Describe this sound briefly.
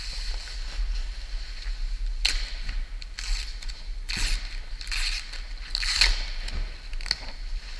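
Rustling and crinkling of a car's white protective transport wrap and clear protective film being pulled off and bunched up by hand.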